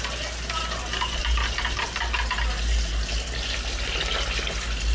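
Broth in a large aluminium stockpot of Salisbury steak patties crackling and splashing, busiest in the first few seconds, over a steady low hum.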